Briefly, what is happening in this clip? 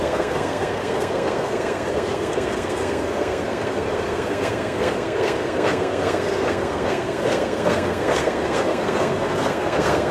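Covered grain hopper cars of a freight train rolling past: a steady rumble of steel wheels on rail, with a running clickety-clack of wheels over the rail joints.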